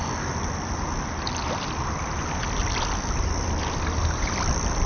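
Wind buffeting the microphone in a steady low rumble, with water lapping at a rocky shoreline.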